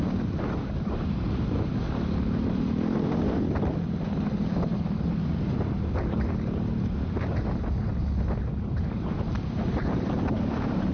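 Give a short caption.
Enduro motorcycle engine running under way, its note swelling and easing several times with the throttle, with wind rushing over the microphone.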